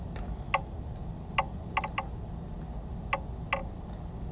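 Light metallic clicks and ticks, about seven at uneven intervals, as the hold-down clamp hardware is fitted and snugged to fix a 6-inch rotary table to a milling machine's table.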